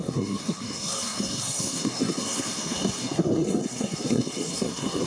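Wind buffeting the microphone in gusts, over a faint steady high-pitched whine.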